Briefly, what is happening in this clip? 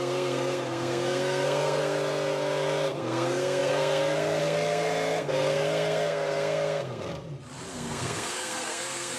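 Tube-chassis off-road buggy's engine revving hard under load as it spins its tyres up a steep dirt hill, the pitch swinging up and down with the throttle.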